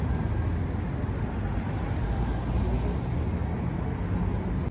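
Street traffic: cars and taxis driving past close by, a steady mix of engine and road noise.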